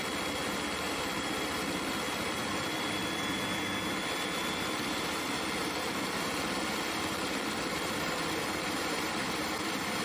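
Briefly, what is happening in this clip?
Electric hand mixer running steadily, its twin wire beaters whisking a runny egg mixture into a foam in a bowl.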